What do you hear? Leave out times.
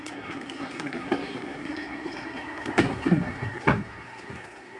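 Screw-cone log splitter, its electric motor humming steadily while the spinning threaded cone bores into pine blocks and splits them.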